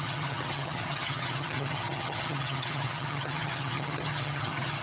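Small, irregular clicks and scrapes of a wooden stick wrapped in an alcohol swab scrubbing the metal body of a Lionel postwar knuckle coupler, over a steady low hum.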